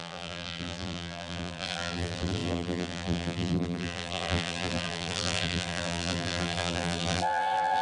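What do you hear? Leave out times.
Steam chime whistle of an LNER A4 Pacific at the head of a double-headed train.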